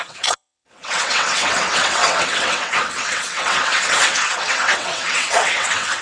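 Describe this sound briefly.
Creamy pasta sauce simmering in a frying pan as fettuccine is stirred through it.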